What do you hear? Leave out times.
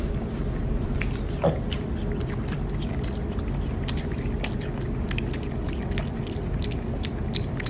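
Piglet chewing and smacking on a piece of food: a fast, irregular run of small wet clicks over a steady low background hum.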